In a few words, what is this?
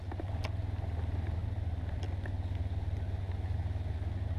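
UTV engine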